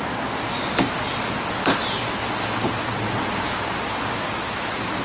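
Two sharp plastic knocks, a little under a second apart, the second louder, followed by a faint tap, as a plastic upright is slotted into the groove of a Keter High Store wall panel. Faint bird chirps over steady outdoor background noise.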